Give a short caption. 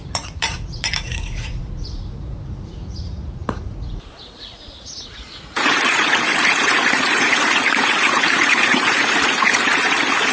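A few sharp clinks of a spoon against a glass bowl.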